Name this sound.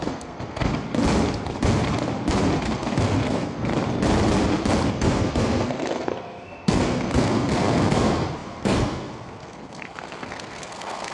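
fireworks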